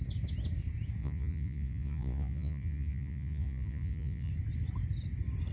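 Small birds chirping in short, falling notes, a cluster at the start and another about two seconds in, over a steady low rumble and a constant high hiss.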